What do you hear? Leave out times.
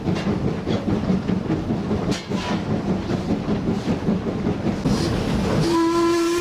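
Ivatt Class 2 2-6-2 tank locomotive No. 41313 running under steam, heard from its footplate: a rapid rhythmic beat of exhaust and wheels on the rails.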